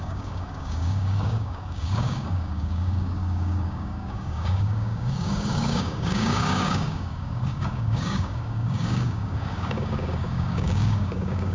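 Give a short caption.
Chevy mega truck's engine revving again and again, its pitch climbing and dropping as it churns through a mud pit.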